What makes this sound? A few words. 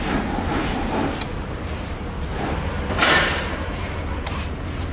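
trowel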